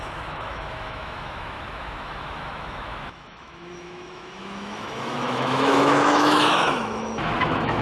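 Nissan GT-R's 3.8-litre twin-turbo V6 under acceleration through a corner, getting louder about halfway in with its note climbing. Near the end it holds a loud, steady low note.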